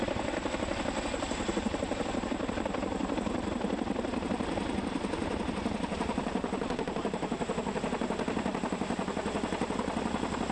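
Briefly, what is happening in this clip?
Boeing CH-47 Chinook tandem-rotor helicopter in flight, its sound fading as it flies away.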